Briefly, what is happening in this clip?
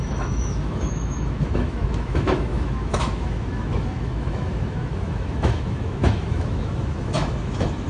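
Passenger train running through a station, heard from on board: a steady rumble of wheels on rails with irregular clicks and knocks from rail joints and points.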